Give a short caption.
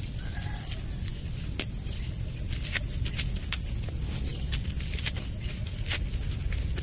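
A steady high insect drone, with scattered crackles and snaps of dry corn husks being torn from the ears by hand.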